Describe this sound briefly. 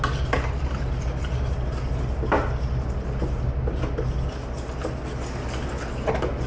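Metal sheet pan being scrubbed and knocked about in a stainless-steel sink of soapy water: irregular scraping, clatter and clanks over a steady low hum.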